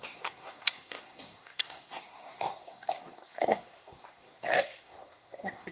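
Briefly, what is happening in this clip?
Close-miked chewing and mouth smacking of people eating chicken curry and rice by hand, with scattered sharp crunches and clicks.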